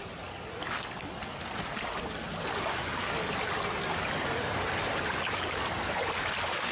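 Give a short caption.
Shallow river water running over stones and splashing as a brown bear wades through it.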